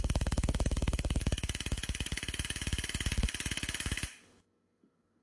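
Taser X26 stun gun arcing in drive-stun mode with its cartridge removed, the spark snapping against an egg's shell in a loud, rapid, even crackle of about twenty clicks a second that cuts off suddenly about four seconds in.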